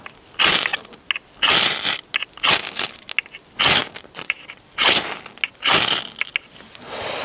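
Ferrocerium rod struck with the back of a knife, about seven scraping strikes roughly a second apart, throwing sparks onto scraped birch bark until it catches.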